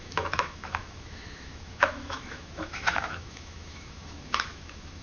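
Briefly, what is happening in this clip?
Handling noises from a small plastic McDonald's toy and its packaging: a scatter of sharp clicks and short rustles, bunched in the first two-thirds, over a low room hum.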